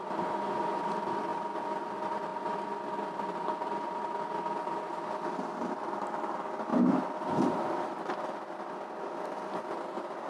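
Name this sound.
hum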